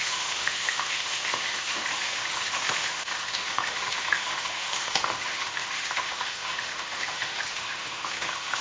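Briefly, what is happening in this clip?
Food frying in hot oil in a pan.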